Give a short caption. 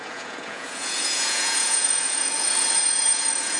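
Amtrak passenger train of bilevel Superliner cars rolling past, its wheels squealing on the rails.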